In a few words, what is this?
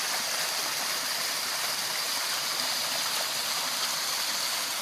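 stream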